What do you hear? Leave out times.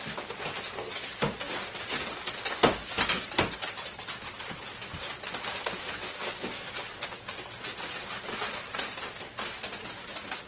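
Doberman puppies about six weeks old scrambling and tussling over a flirt pole lure in a box of wood shavings: paws scratching, shavings rustling and many small knocks.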